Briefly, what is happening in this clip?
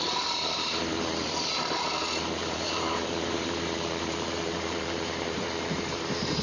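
Wood lathe running with a steady motor hum while a hand chisel cuts a spinning wooden blank.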